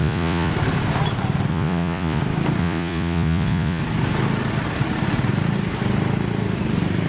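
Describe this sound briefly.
Small motorcycle and scooter engines running past in a steady stream of traffic, with a car engine among them.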